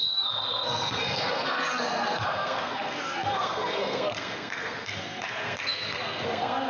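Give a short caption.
Basketball game in a gym: the ball being dribbled and bouncing on the hardwood court, with players and spectators shouting and calling out, echoing in the large hall.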